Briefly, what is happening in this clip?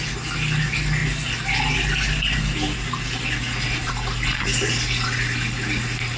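Aquarium submersible pump and filter running: water splashes and trickles steadily over a low electric hum.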